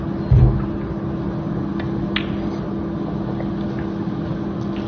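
A single sharp knock about half a second in, then a few faint clicks over a steady low hum.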